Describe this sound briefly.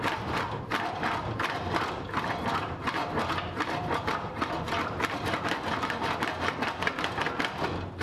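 Rusty steel 1935 Ford dash panel being rolled back and forth through a handheld cast English wheel with a brass upper wheel and a steel lower wheel, planishing out highs and lows: a loud, continuous rapid rattle of metal.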